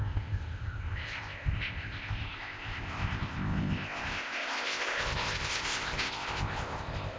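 A jet aircraft climbing away after take-off: a steady rushing engine noise with a whine that falls slowly in pitch as it recedes.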